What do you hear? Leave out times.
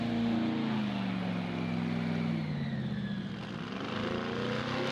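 Airboat's Whipple-supercharged big-block V8, swinging a four-blade propeller through a 2:1 reduction, being run up: the revs dip.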